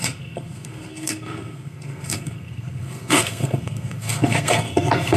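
Hands kneading rice-flour dough in a steel plate: faint, scattered clicks and taps, about one a second at first and coming closer together near the end.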